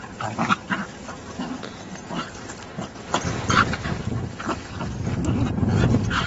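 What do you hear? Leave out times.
Two small dogs play-fighting on grass, with short dog noises and scuffling.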